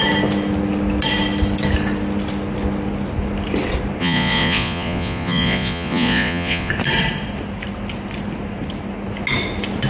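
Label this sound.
spoon and bowl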